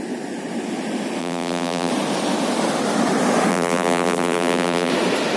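Ocean surf on a sandy beach: a wave breaks and its foaming wash rushes up the sand, the sound swelling to its loudest about three and a half seconds in and then easing.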